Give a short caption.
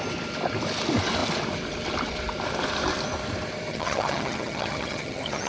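Shallow muddy water sloshing and splashing as a person crawls and gropes through it by hand, with irregular splashes throughout.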